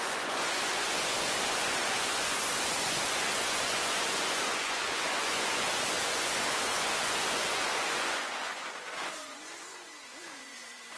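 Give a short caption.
A car driving, heard through a cheap action camera's microphone as a loud, even rush of road and engine noise.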